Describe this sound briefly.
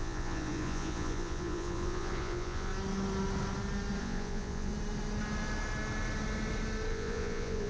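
Rotax Max 125 cc single-cylinder two-stroke kart engine at racing speed, its pitch climbing along the straights and dropping away into the corners, several times over.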